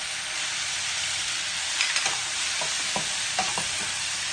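Sliced okra sizzling in a pan, stirred with a wooden spatula that knocks against the pan a few times from about two seconds in.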